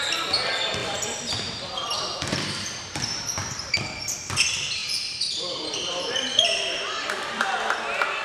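A basketball being dribbled and bouncing on a hardwood gym court, in repeated sharp knocks, with brief high-pitched sneaker squeaks and players' voices in the background.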